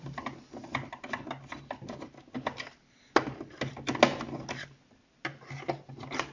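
Irregular clicks, taps and rattles of an RC battle tank's plastic hull and tracks being handled, with short pauses between bursts.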